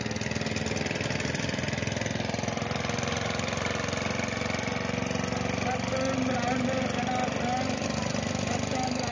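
Diesel engines of two-wheel power tillers running steadily, with a crowd's shouting voices over them.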